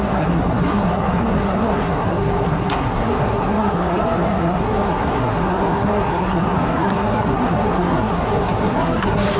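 Steady road and engine noise inside a moving car's cabin, a low even rumble with tyre hiss, and two faint ticks about two and a half and six and a half seconds in.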